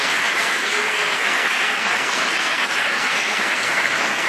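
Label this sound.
audience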